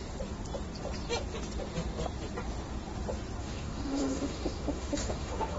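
Chickens clucking, a scatter of short separate clucks that come more often in the second half.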